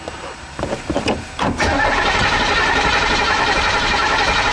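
Starter motor cranking a 1987 Oldsmobile Cutlass Supreme's V8 engine, which turns over without firing because there is no fuel in the carburetor. A click and a sharp clunk come as the starter engages about one and a half seconds in, then an even, rhythmic cranking, strong on a brand-new battery.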